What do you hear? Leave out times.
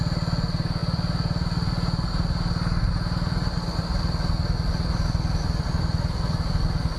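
Motorcycle running steadily while being ridden, a continuous engine and road rumble with a thin, steady high-pitched whine above it.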